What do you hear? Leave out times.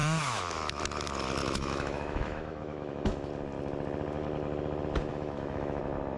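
Stihl chainsaw coming off full throttle as it finishes a cut through a pine trunk.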